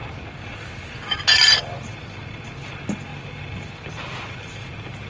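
A single sharp clink of a metal spoon against a bowl about one and a half seconds in, ringing briefly. Faint soft rustling follows as a hand works beaten egg into rice flour in a steel bowl.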